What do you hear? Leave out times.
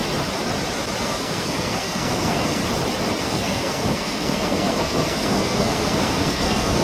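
Heavy surf breaking and churning over rocks close offshore, a continuous roar of rough sea. The swell is stirred up by a passing typhoon.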